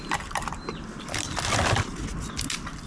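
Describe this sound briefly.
Metal spoons clicking and scraping against fresh coconut shells as the soft flesh is scooped out and eaten.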